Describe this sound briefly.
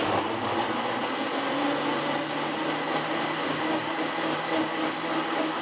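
Moulinex countertop blender switched on and running at a steady speed, its blades chopping peach chunks with water and sugar into juice.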